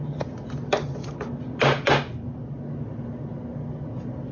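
Trading cards being handled by hand: a few light ticks, then two sharp clicks in quick succession about two seconds in.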